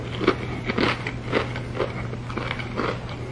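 A person biting into and chewing deep-fried seitan vegan fried chicken: the crispy breading crunches in the mouth about twice a second.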